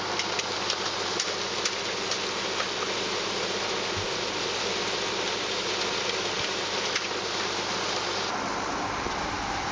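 Case IH 7140 tractor's six-cylinder diesel engine running steadily, with scattered faint clicks over it.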